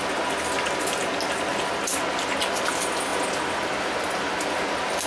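Drinkwell pet water fountain running: a steady stream of water pours from the spout and splashes into the bowl, with scattered sharper drip-like splashes.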